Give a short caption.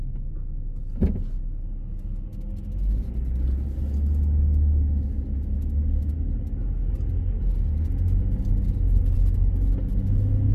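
Cabin noise of a car pulling away from a stop and driving on.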